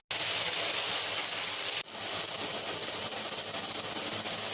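Marinated chicken pieces sizzling in a hot grill pan: a steady hiss, broken by a brief dropout just after the start and an abrupt cut about two seconds in.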